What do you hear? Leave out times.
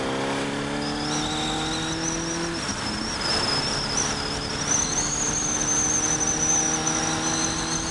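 Honda CBR1000RR inline-four engine pulling hard under acceleration, its pitch climbing steadily.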